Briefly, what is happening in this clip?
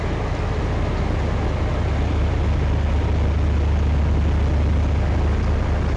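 Two electric bathroom fan heaters running together with rain mixed in: a steady blowing hiss over a low hum. The hum slowly swells and eases again.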